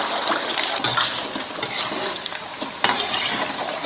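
Peeled hard-boiled eggs deep-frying in hot oil in a wok over medium-low heat, the oil sizzling and crackling steadily, with a slotted metal spatula stirring among them. This is the slow frying that blisters the egg whites golden for tiger-skin eggs.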